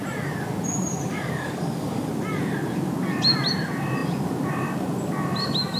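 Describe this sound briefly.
Crows cawing in bouts.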